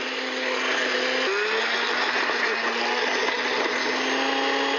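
Countertop blender running steadily with its lid held down, its motor whine dropping slightly in pitch about one and a half seconds in.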